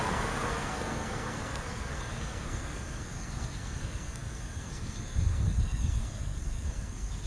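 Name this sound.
car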